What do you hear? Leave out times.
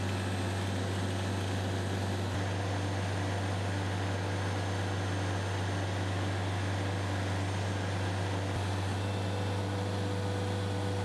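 Skid-steer loader engine running steadily under load, powering a hydraulic helical-pile drive head that is screwing a steel helical pile into the ground.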